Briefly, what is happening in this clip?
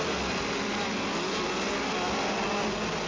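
Chainsaw engines running steadily, with a few glides up and down in pitch as they are revved.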